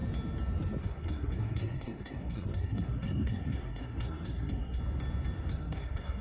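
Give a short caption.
Freight cars rumbling and clacking over the grade crossing.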